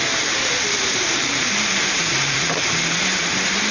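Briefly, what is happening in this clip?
Meat and onions in red chili sauce sizzling in a frying pan on a portable gas camping stove, stirred with metal tongs.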